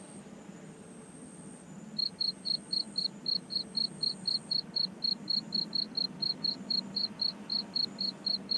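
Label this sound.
cricket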